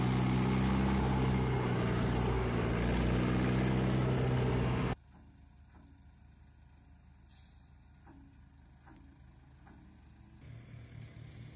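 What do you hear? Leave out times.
Farmtrac 675DTN tractor engine running under load, heard from inside the cab, hauling trailers of bales that are sinking into soft ground.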